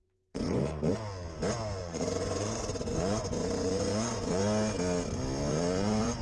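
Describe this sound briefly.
Dirt bike engine revving under hard riding, its pitch climbing and dropping again and again.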